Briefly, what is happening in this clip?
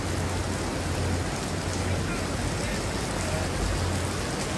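Heavy rain falling on wet paving: a steady, even hiss.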